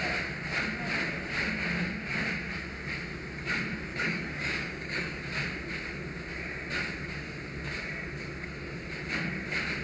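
Fire engine running steadily in a continuous low drone, with short hissing bursts repeating over it.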